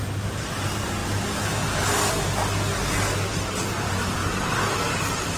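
Steady road-traffic noise with a constant low hum underneath.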